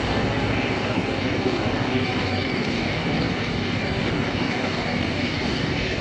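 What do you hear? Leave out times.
2021 Harley-Davidson Street Bob 114's Milwaukee-Eight 114 V-twin engine running steadily while the bike is ridden.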